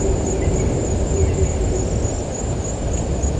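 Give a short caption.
Bush ambience: a steady high-pitched insect trill.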